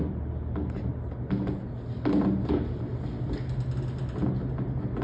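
A few light clicks and handling noises as plastic water tubing and fittings are pushed on by hand, over a steady low hum.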